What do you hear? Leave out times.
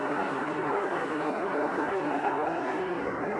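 Sherp ATV's diesel engine running under load through deep mud and water, its pitch rising and falling with the throttle.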